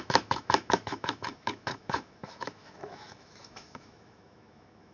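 Plastic spoon stirring runny glue and water in a plastic tub: quick scraping taps against the tub, about five a second, thinning out after about two seconds and dying away soon after.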